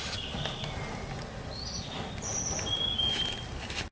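Socket wrench on a long extension working the oil filter housing cap of a 2004 Mini Cooper: scattered light clicks and knocks of metal tools, with several short high chirps over the second half. The sound cuts off suddenly near the end.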